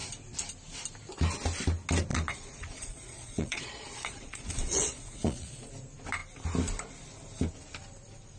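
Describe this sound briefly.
Wooden rolling pin rolling out dough on a round wooden board.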